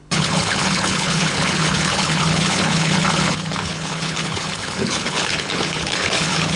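Foil and paper wrappers crinkling and rustling as a hand rummages through them, starting suddenly about half a second in, over a steady low hum.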